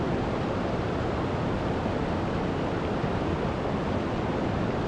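Steady rushing water of a waterfall: an even hiss with no separate splashes, cutting off abruptly to dead silence just before the end.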